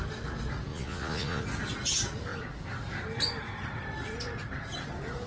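White doves cooing over and over, a low rising-and-falling coo about once a second. Two short sharp puffs, breath blown over a bowl of millet to clear the chaff, stand out about two and three seconds in.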